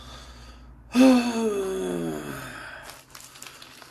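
A man's long voiced sigh, about a second in, falling steadily in pitch as it fades. Near the end come a few light crinkles of the burger's paper wrapper.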